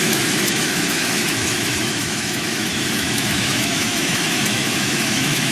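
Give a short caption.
Baseball stadium crowd cheering steadily after a home run.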